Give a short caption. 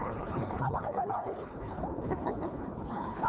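Seawater sloshing and lapping around a camera held at the surface, with people's voices calling out and chattering over it.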